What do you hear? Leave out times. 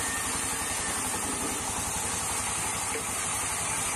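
Large vertical band saw running steadily as a log is fed through its blade and sawn into planks, a loud unbroken machine sound with no pauses.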